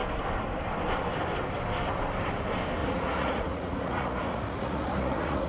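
Twin Pratt & Whitney PW615F turbofans of a Cessna 510 Citation Mustang at climb power as the jet pulls away after takeoff: a steady rushing roar with a thin high whine that slides slowly down in pitch.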